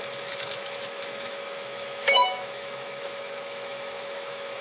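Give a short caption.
Steady electrical hum over faint background hiss.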